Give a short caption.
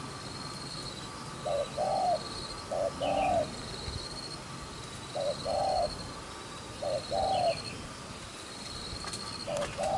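Spotted dove cooing.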